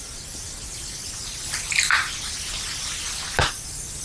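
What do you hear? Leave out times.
A few soft, brief clicks and smacks over quiet room tone, one of them a short drip-like sound that falls in pitch.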